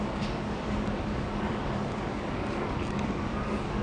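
Steady city background noise, traffic and crowd hubbub, with a constant low hum running under it.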